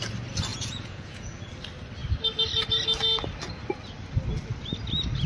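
Outdoor roadside ambience with a steady low rumble. A pitched call lasting about a second comes near the middle, later there are a few short bird chirps, and there is a single sharp knock near the end.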